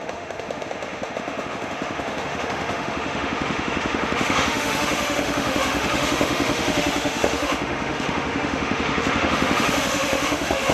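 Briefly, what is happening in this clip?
Engine-driven circular saw machine running steadily.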